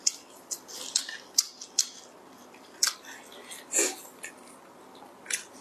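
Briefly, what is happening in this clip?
Close-up crinkling and crackling of disposable plastic gloves as hands tear cooked pork apart and handle garlic cloves: short, sharp, irregular clicks over a low hiss.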